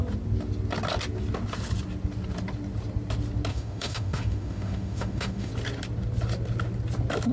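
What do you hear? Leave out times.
A deck of Mana Cards oracle cards being shuffled by hand off camera: irregular soft flicks and rustles.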